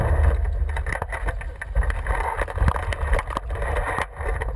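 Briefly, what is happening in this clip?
Water rushing and spraying along the hull of a Javelin skiff planing fast downwind under spinnaker, over a heavy rumble and scattered knocks on the boat-mounted camera.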